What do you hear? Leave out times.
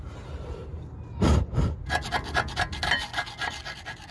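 Flathead screwdriver scraping dirt and rust off the front brake caliper carrier's pad seats, in short, irregular scraping strokes, to clean the surface where the new brake pads will sit.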